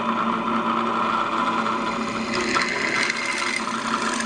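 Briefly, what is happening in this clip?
Drilling machine running with a steady hum as a freshly hand-ground twist drill bores into thin steel tube.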